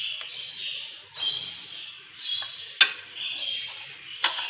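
A spoon tapping against a glass baking dish: one sharp click about three seconds in and another near the end. Under it, a faint high chirp repeats about twice a second.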